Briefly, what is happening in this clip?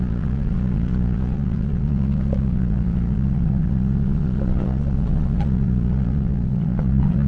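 Jeep Gladiator Rubicon crawling slowly over rock, its engine running at low speed, with scattered knocks and clicks from the tyres and chassis on the rock.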